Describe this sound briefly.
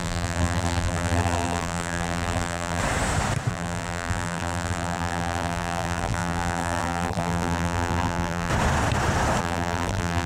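Outdoor playing-field ambience: a steady low rumble of road traffic with indistinct voices, broken by a few sharp clicks.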